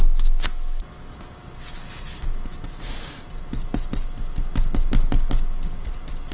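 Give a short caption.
Flat paintbrush stroking acrylic paint onto paper in many quick, scratchy dabs and strokes, over a faint steady hum.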